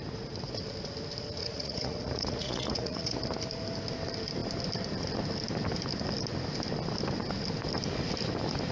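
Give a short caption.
Wind rushing over the microphone of a bicycle-mounted camera, with tyre noise as the bicycle rides along a paved path.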